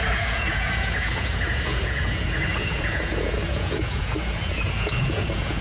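Outdoor forest ambience: a steady low rumble with faint chirps from small animals and a few scattered small clicks.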